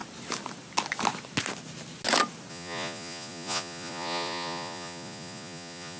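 Handling noise from dolls and bedding being moved close to the microphone: a few quick knocks and rustles in the first half, the loudest about two seconds in.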